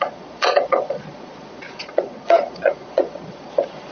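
Screwdriver tip clicking and scraping on the mounting screws of a print head in the metal carriage of a UV flatbed printer as the screws are tightened: a dozen or so light, irregular clicks, the sharpest about two and a half seconds in.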